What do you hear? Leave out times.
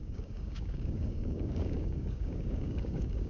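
Wind buffeting the camera microphone and mountain-bike tyres rumbling over a dirt forest trail on a fast descent.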